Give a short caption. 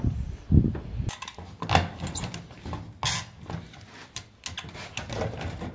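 Hand tin snips cutting painted sheet metal.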